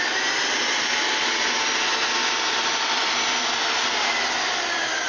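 A large electric drill running at speed, turning the input shaft of an 18-speed Eaton Fuller Road Ranger truck gearbox so its constant-mesh gears spin. The motor's whine rises as it starts and falls a little near the end as it slows.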